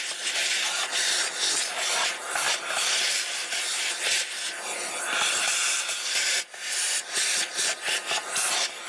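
Hands rubbing and scraping over the amp's wooden speaker baffle, a run of irregular hissing strokes.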